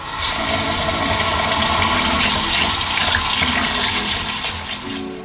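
Tap water running into a stainless-steel bowl of rice as hands rinse and swish the grains. The water starts about half a second in, runs steadily, and fades out near the end.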